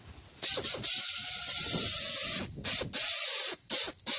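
Pneumatic air ratchet run in bursts to drive a fastener: a long run of about two seconds, then three short bursts, each with a loud hiss of exhaust air.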